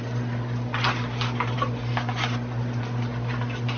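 A handful of faint, scattered clicks and taps as small plastic mini lipstick tubes are handled, over a steady low hum.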